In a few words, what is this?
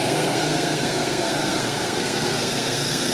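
engine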